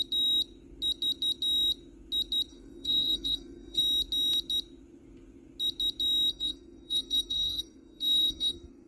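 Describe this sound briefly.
Small buzzer driven by a Raspberry Pi Pico microcontroller, beeping out Morse code: a high-pitched tone keyed on and off in short and longer beeps, grouped, with pauses between the groups.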